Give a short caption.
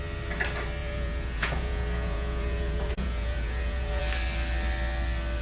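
Andis electric dog-grooming clipper with a four guard comb running steadily as it is pushed against the lie of the coat on the dog's head, with a few short clicks scattered through it.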